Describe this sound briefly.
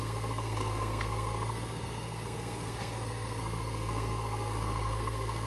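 Diesel engines of a JCB 3DX backhoe loader and a tractor running: a steady low hum.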